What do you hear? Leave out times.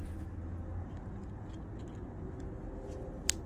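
Pliers and fingers working a no-sew metal trouser hook out of the waistband fabric.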